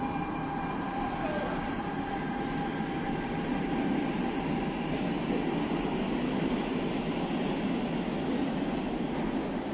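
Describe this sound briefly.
Barcelona Metro Line 1 train pulling out of an underground station.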